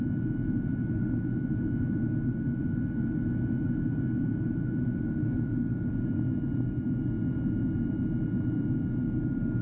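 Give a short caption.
Cabin noise inside a Boeing 767-400ER in flight: a steady loud rumble of engines and airflow with a thin, steady high whine above it.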